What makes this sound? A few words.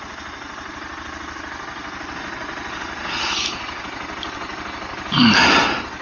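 sigh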